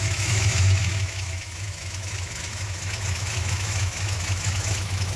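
Chrysler slant six inline-six engine idling just after a cold first start with the block at 34 degrees, its valve cover cut open over the rocker arms. It runs steadily and swells briefly about half a second in.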